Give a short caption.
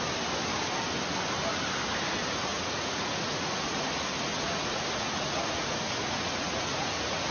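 Steady rush of water pouring and splashing into a pond: an even, unbroken hiss that never changes.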